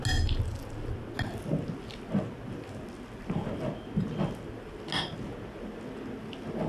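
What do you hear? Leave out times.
A metal spoon clinking and scraping against a ceramic bowl while mixing food, mixed with knocks of kitchen items on a wooden board.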